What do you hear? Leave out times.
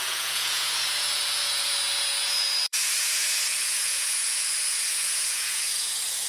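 Metalwork on the broken welds of a homemade log winch.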